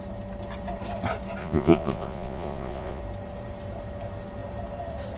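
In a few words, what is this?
dog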